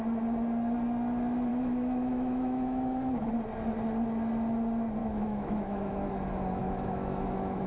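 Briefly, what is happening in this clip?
Citroën C2 R2 rally car's four-cylinder engine heard from inside the cabin, running hard at high revs.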